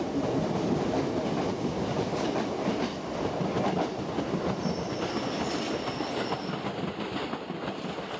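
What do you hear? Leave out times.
Tokyo Metro 10000 series electric train pulling out and gathering speed, its traction motors whining up in pitch over a growing rumble and wheel clatter.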